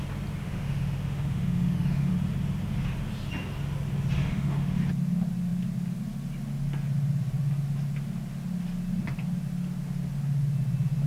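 Low, droning rumble from a horror soundtrack, swelling and easing in slow waves and fading out about a second before the end, with a few faint clicks over it.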